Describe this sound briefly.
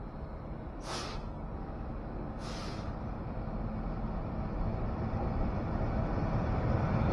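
Passenger train rolling past along the platform.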